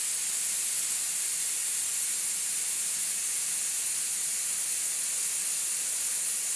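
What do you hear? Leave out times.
Automatic lathe turning brass: a steady high hiss of the machine at work.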